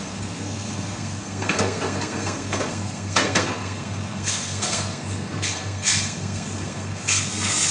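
Metal frying pans clattering and scraping on a gas range over a steady low hum. Near the end a louder hiss rises as a pan flares up in flame.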